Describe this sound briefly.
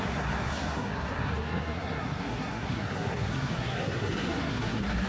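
Road traffic: cars passing on a city street.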